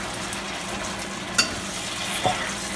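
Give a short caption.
An onion-and-coconut-milk sauce sizzles steadily in a metal skillet, with a few sharp clicks now and then from the metal spoon stirring it against the pan.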